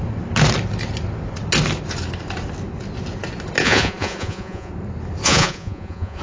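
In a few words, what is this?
kitchen utensils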